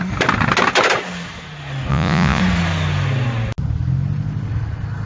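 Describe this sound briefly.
Several Audi engines in turn revving hard on anti-lag and two-step launch control, the pitch climbing and dropping again and again, with rapid crackling pops and loud bangs from the exhaust.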